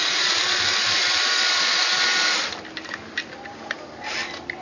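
Lego Technic 9398 4x4 crawler's electric drive motors and plastic gear train whirring steadily as it drives, cutting off suddenly about two and a half seconds in. Scattered clicks and short buzzes follow.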